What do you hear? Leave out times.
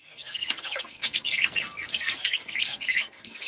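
A flock of budgerigars chattering and chirping continuously, many birds calling over one another in a busy, high-pitched warble.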